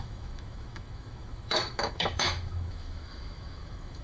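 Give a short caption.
Hot water poured from a kettle into a glass French press carafe, rising in pitch as the carafe fills.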